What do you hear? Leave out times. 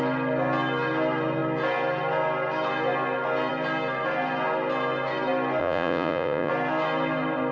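Church bells cast by the Perner foundry ringing together in a full peal. The four bells, tuned c', e-flat', g' and b-flat', strike in a continuous overlapping tumble with no pause.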